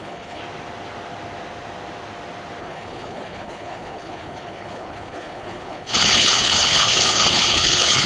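A steady low hum with a faint steady tone. About five and a half seconds in, a much louder hissing, crackling sizzle cuts in abruptly: the potato fry frying in hot oil in the pan.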